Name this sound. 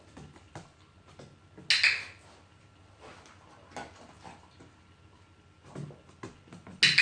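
clicker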